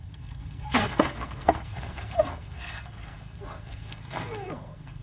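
Metal wheelbarrow clanking and rattling as it is pushed over rough ground, with a few sharp knocks about a second in. Several short falling-pitched calls come through later.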